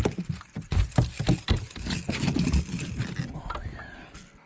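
A freshly landed striped bass flopping on a carpeted boat deck. It makes an uneven run of thumps and slaps that thickens about one and a half seconds in and fades out near the end.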